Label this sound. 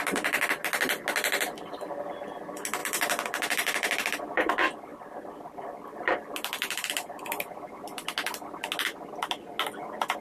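plastic tub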